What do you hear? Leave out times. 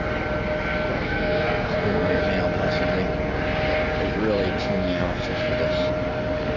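Steady engine drone of a helicopter overhead, with indistinct voices beneath it.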